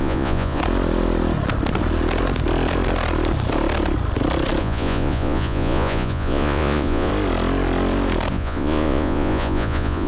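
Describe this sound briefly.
Yamaha YZ250F dirt bike's single-cylinder four-stroke engine running with its pitch rising and falling as it is revved.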